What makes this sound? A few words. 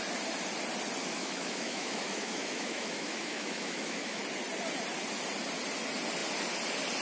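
river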